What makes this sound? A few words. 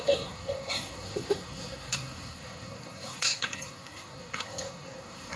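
giggling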